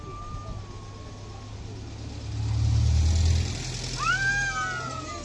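Tabby cats yowling at each other in a standoff. A long wavering low yowl fades out about a third of the way through. Near the end comes a louder yowl that rises sharply and then slides down. A passing vehicle rumbles in between.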